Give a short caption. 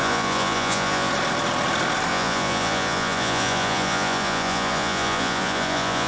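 LS XR3135 compact tractor's diesel engine running steadily, heard close up from the tractor.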